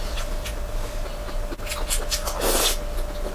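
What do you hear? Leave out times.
Close-miked eating: bites into soft choux cream puffs, chewing and mouth sounds coming at irregular moments.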